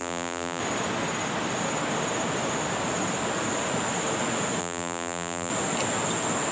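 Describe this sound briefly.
Steady rush of a muddy, fast-flowing river, with an insect's continuous high-pitched trill over it that swells and fades a little now and then. A single light tick late on.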